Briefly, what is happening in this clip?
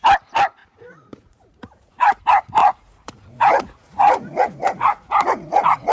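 A dog barking in short sharp barks.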